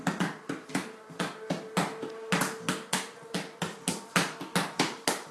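Hands patting out a drumbeat on a dog's belly: quick, slightly uneven pats, about three or four a second.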